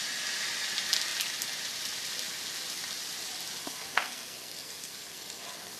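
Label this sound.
frying batter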